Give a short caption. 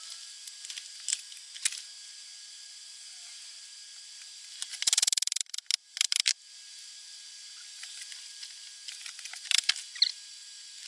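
Hand tools clicking, snapping and scraping against a small ultrasonic fogger's plastic housing held in a vise as it is picked apart.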